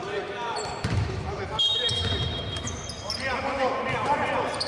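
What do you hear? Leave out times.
Basketball game sounds in a large, near-empty sports hall: the ball bouncing on the hardwood court amid players' voices calling out.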